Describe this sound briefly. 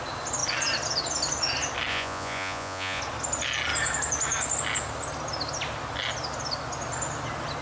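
Wild birds calling.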